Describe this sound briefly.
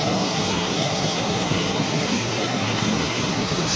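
Roll-fed paper printing press running steadily as the printed web feeds over its rollers.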